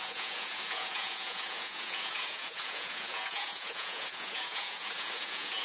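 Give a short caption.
LTPT-40A effervescent tablet tube filling machine running: a steady hiss with continual light clinking and clicking throughout.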